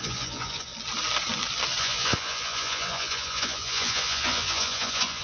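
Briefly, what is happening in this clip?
Onions, peppers and tomato paste sizzling as they sauté in a granite-coated wok, with a wooden spatula stirring and scraping against the pan and tapping it now and then. The frying is a steady, noisy hiss.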